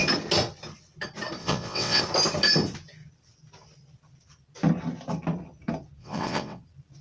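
Rummaging through workshop tools and offcuts: an irregular run of knocks and light metallic clinks, a few of them ringing briefly. After a pause of about two seconds, a second cluster of knocks and clinks follows.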